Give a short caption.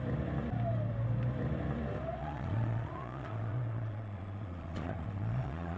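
Nissan Terrano 4x4's engine labouring as it crawls over rough ground, revs rising and falling several times. Over it a higher wavering tone slides slowly up and down.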